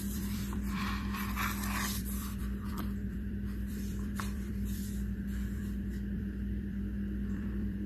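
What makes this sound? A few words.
book page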